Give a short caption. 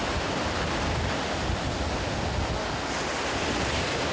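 Ocean surf breaking and washing up a sandy beach, with wind buffeting the microphone in gusts.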